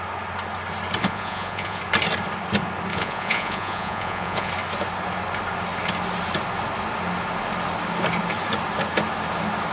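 Steady low machine hum, with scattered clicks and several short scraping hisses as a sewer inspection camera's push cable is fed along the pipe.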